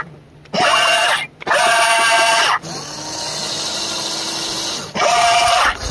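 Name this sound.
RC excavator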